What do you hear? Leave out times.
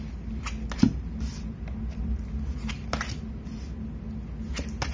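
A deck of tarot cards being shuffled and handled by hand.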